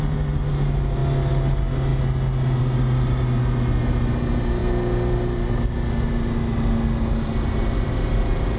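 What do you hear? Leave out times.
Racing car engine running at high revs, its pitch climbing and falling in long sweeps.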